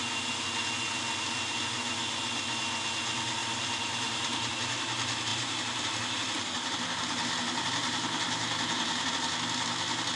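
Electric mixer grinder running steadily and loud, its stainless steel jar grinding raw mango pieces with water and spices into a thin, chutney-like paste. The motor's hum shifts slightly about six seconds in.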